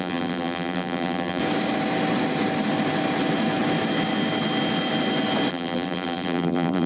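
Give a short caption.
Helicopter engine and rotor noise heard from inside the cabin in flight: a loud, steady drone with constant high whining tones over it.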